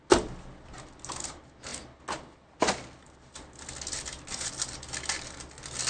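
Handling of a cardboard hobby box with two sharp clicks, then a foil Bowman Chrome card pack crinkling as it is torn open.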